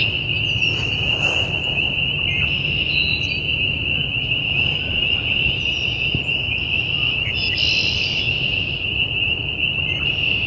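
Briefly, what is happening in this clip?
A steady, high-pitched trilling chorus, with a few faint, brief higher chirps over it.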